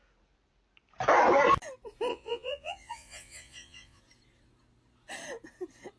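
A sudden loud burst of noise lasting about half a second, then a person laughing in a run of short, quick giggles that fade out; the laughter starts again near the end.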